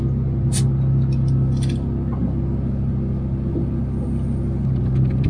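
A beer bottle cap pried off with a bottle opener, one sharp click about a second in amid a few small clinks, then a faint hiss of beer being poured from the bottle about four seconds in. A steady low hum runs underneath throughout.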